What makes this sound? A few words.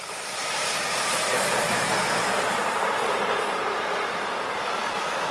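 freight train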